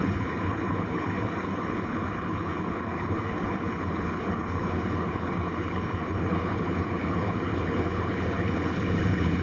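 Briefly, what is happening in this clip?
Steady jet noise inside the cockpit of a Jet Provost Mk5 in aerobatic flight.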